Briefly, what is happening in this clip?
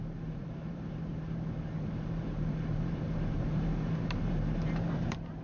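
Truck engine idling steadily, a low even hum.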